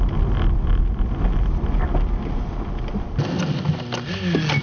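Steady low rumble of a car's cabin while driving on a wet road, as picked up by a dashcam. A little over three seconds in it cuts abruptly to a different sound of gliding tones and sharp ticks.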